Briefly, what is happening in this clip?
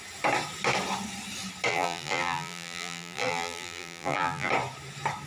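Spatula scraping and knocking against a kadai as diced ridge gourd is stirred and fried in hot oil, over a steady sizzle.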